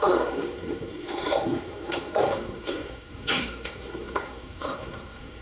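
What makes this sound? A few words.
clamp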